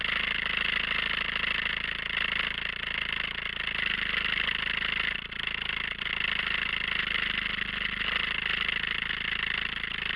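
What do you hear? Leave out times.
ATV engine idling steadily, with a constant hiss over it.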